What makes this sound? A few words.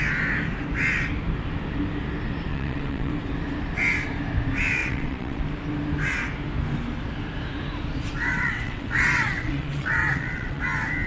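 bird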